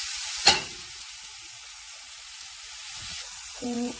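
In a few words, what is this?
frying vegetables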